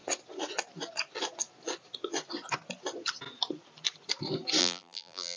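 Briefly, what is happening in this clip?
Close-miked chewing and lip-smacking of people eating roast chicken with their hands: many small wet clicks and smacks at an irregular pace.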